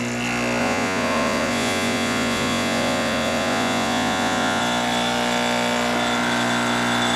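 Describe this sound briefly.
Quick Mill Alexia EVO espresso machine's vibratory pump running steadily with a buzzing hum while pulling a shot through the E61 group, the puck ground too fine for this machine.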